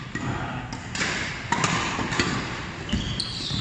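Badminton rally: several sharp racket strikes on the shuttlecock in the first couple of seconds, then short high squeaks of sneakers on the court floor near the end.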